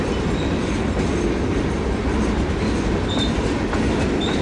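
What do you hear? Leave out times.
Freight cars rolling past at close range: a steady rumble of steel wheels with clacking over the rail joints.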